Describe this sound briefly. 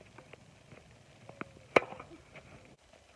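Tennis racket striking the ball on forehand drives.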